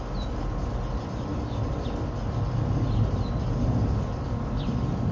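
Outdoor background: a steady low rumble, with a few faint, short bird chirps scattered through it.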